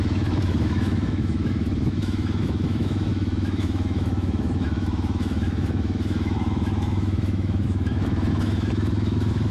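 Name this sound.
motorcycle engine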